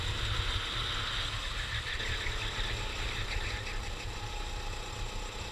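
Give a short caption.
Cadet go-kart engine running at racing speed, its pitch climbing and dropping again and again as the throttle is opened and lifted, over a heavy low rumble.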